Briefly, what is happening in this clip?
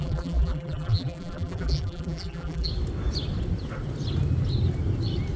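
A person's and a dog's footsteps walking on a concrete sidewalk.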